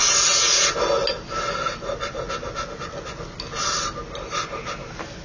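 A person breathing out hard through pursed lips, panting against the burn of very spicy food. There is one long breath near the start and shorter ones later.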